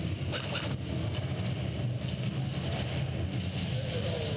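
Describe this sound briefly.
Airsoft guns firing.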